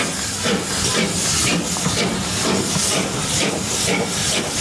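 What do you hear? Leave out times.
GWR Modified Hall 4-6-0 steam locomotive No. 6989 'Wightwick Hall' pulling away with its train.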